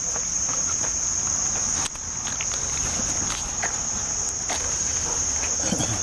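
A steady, high-pitched chorus of insects trilling in the summer vegetation, with scattered faint light clicks and rustles over it.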